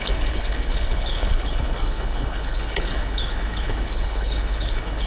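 A small bird calling over and over: short, high notes that slide downward, about two to three a second, over a low rumble of wind. Two sharp clicks stand out, one near the start and one about halfway through.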